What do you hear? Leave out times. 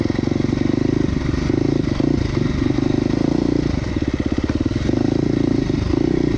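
A motor vehicle engine running continuously under way, its pitch shifting up and down a little with the throttle.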